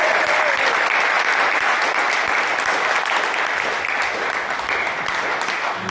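Audience applauding in a hall, the clapping thinning out and fading toward the end.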